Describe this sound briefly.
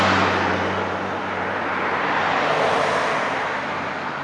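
Cars passing by on a street, three rising and falling rushes of tyre and engine noise.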